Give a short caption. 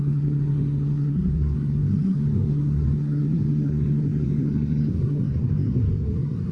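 Cummins ISX 525 hp diesel of a dump truck fully loaded with gravel, running steadily under load as heard from inside the cab.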